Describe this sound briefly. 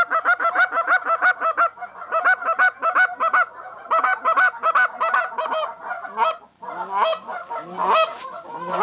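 A flock of Canada geese honking, many short calls overlapping without a break.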